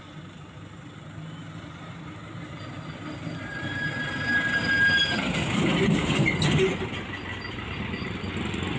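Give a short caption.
Hino 300 diesel tanker truck coming down the hill and passing close by.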